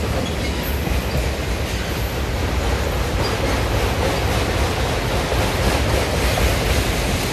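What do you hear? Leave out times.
Freight train of autorack cars rolling past: a steady rumble of steel wheels on rail with several sharp clicks.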